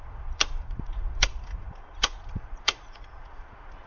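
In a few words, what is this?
staple gun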